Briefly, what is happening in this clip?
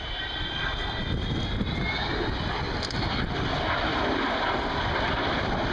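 Avro Vulcan bomber's four Rolls-Royce Olympus turbojets roaring as it flies past.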